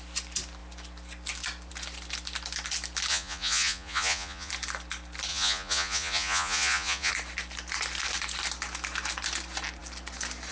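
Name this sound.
plastic wrapper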